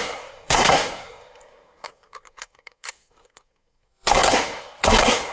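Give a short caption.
AR-style rifle fired in quick pairs.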